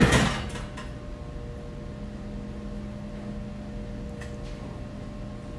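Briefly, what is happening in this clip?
Steady machine hum with a few constant tones.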